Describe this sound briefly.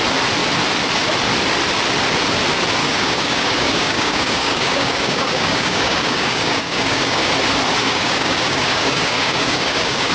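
Steady rush of flowing stream water tumbling over rocks.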